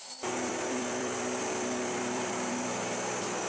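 Alternator test bench running steadily: a constant machine hum with a faint high whine, starting about half a second in.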